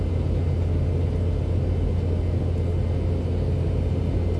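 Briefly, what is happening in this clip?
Steady low drone inside the cabin of a Boeing 717-200 in its climb after takeoff: the rear-mounted Rolls-Royce BR715 turbofan engines at climb power, with airflow over the fuselage.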